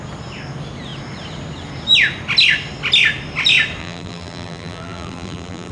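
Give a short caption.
Small birds chirping.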